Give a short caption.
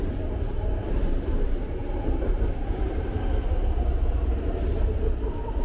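BART train running along the track, heard from inside the car: a loud, steady rumble of wheels on rail.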